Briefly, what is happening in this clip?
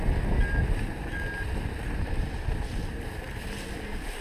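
Wind buffeting the microphone, a low rumble that rises and falls.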